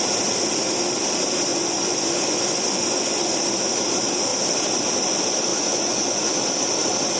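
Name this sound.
gas torch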